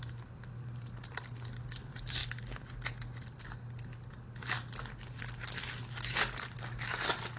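A trading-card pack's wrapper being torn open and crinkled, with scattered light clicks of cards being handled. The crinkling grows louder in the second half, loudest twice near the end.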